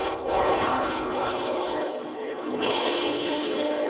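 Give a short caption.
1978 Leslie RS5T-RF five-chime air horn sounding a long, loud chord.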